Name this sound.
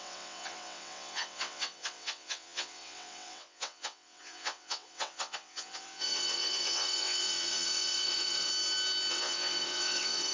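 power tool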